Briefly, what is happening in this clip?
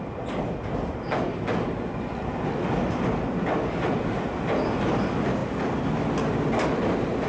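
JR Tsurumi Line electric commuter train passing close by on the Okawa branch: a steady rumble of wheels on rail.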